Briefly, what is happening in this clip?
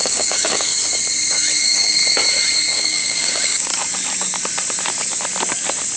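Steady high-pitched chorus of summer insects.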